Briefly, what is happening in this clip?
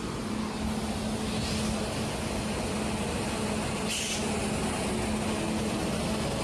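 Railway yard sounds: a steady low hum of an idling locomotive.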